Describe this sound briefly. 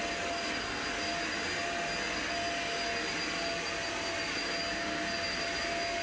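A short, loud, steady beep tone.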